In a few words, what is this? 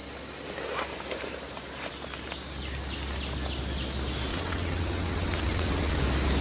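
rain, insects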